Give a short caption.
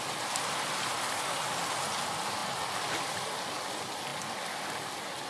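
Small waves on a calm sea making a steady rush of water, with a few faint ticks.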